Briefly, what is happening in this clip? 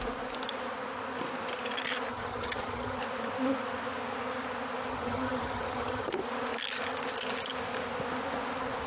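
Honeybees buzzing around an opened hive, a steady drone, broken by a few short knocks and a brief rustle.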